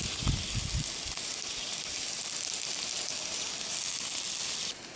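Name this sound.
grilling meat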